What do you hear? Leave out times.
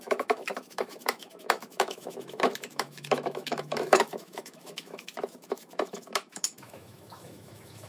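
Irregular clinks, taps and scrapes of metal parts and hand tools being handled during work on an old diesel engine.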